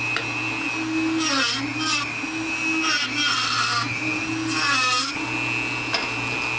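Dremel rotary tool running with a spinning cut-off blade, its motor pitch dipping as the blade bites into a plastic tape dispenser, with spurts of gritty cutting noise between about one and a half and five and a half seconds in.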